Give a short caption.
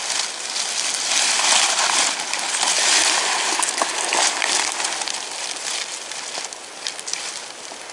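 Small birch-bark and twig kindling fire crackling and hissing as it catches, with scattered small pops.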